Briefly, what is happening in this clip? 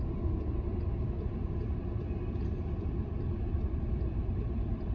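Steady low rumble of a car driving in strong wind: road and wind noise.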